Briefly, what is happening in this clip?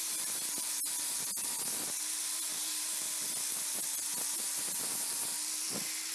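Angle grinder with an abrasive disc grinding the edge of a steel knife blank held in a vise: a loud, steady hissing grind over the motor's steady whine, with occasional knocks.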